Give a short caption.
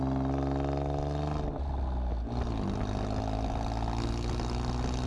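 Alfa Romeo Giulia Quadrifoglio's 2.9-litre twin-turbo V6 heard at the tailpipe through a catless downpipe and Capristo cat-back exhaust, accelerating with its pitch climbing.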